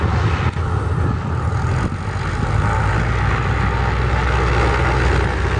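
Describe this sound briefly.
Cessna 208 Grand Caravan's Pratt & Whitney PT6A turboprop engine and propeller running with a steady low hum as the plane rolls out after touchdown and taxis toward the listener.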